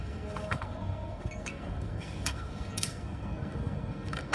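Scattered sharp metal clicks and clinks as the steel jaw of a Lift-o-matic drum picker head is worked back in past its pin, over a steady low hum.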